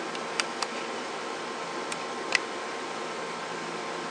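Stryker SR-955 10-meter radio's receiver hissing with static, a faint steady test tone barely showing through the noise. The weak test signal is near the receiver's sensitivity threshold, where tone and noise just begin to separate. A few short sharp clicks in the first three seconds.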